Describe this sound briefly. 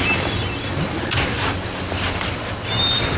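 Birds chirping.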